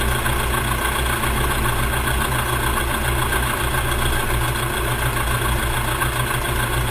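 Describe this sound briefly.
Piper J3 Cub's propeller engine idling steadily on the ground.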